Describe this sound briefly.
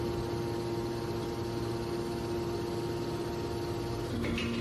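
Hydraulic power unit of a scrap metal baler, its electric motor and pump running with a steady hum and whine while the cylinders fold the press lid. A few short high blips come early on.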